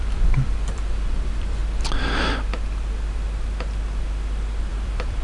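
Scattered faint clicks of a computer mouse and keyboard, about half a dozen spread out, as menus are opened and text is cut and placed. A short hiss comes about two seconds in.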